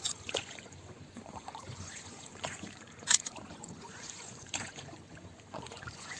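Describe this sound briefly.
Oars of an inflatable rowing boat working the water: blades dipping and dripping, with scattered sharp clicks and knocks.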